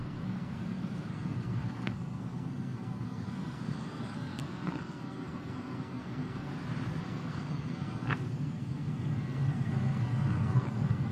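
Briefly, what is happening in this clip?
A steady low rumbling drone, with a few faint clicks scattered through it.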